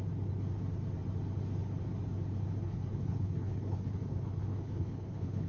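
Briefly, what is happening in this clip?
MAN NG313 articulated bus idling at a standstill, its horizontal 12-litre MAN D2866 six-cylinder turbo diesel giving a steady deep drone.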